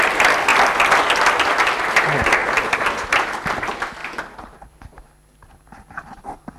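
Audience applauding, a dense patter of hand claps that dies away about four and a half seconds in, leaving only a few faint scattered clicks.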